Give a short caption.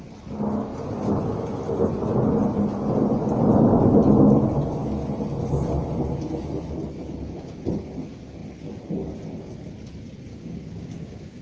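Thunder from a night thunderstorm.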